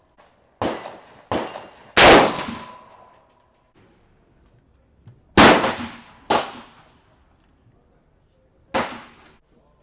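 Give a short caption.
Rifle shots fired one at a time at irregular spacing.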